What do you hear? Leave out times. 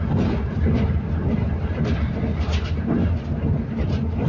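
Passenger train running, heard from inside the carriage.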